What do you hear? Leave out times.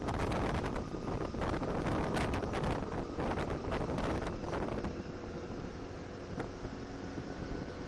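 Wind buffeting hard on a phone's microphone while it moves along a road, with a vehicle's running noise beneath.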